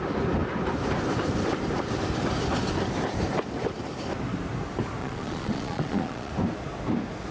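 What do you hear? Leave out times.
Steam-hauled train heard from a carriage window close behind the locomotive.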